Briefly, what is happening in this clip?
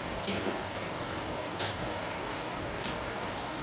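A handful of light, sharp clicks and taps from a hand tool and small parts being handled at a 3D printer's metal frame.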